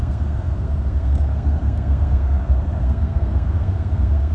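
Steady low rumble of road and engine noise inside a car's cabin.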